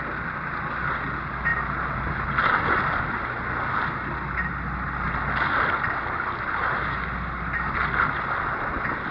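Wind and sea noise on a boat at sea, swelling every few seconds, over a low steady hum.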